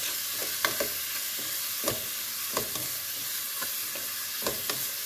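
Minced lamb and chopped onions sizzling in a pot as they are stirred and fried with spices, the stirring utensil knocking and scraping against the pot every second or so.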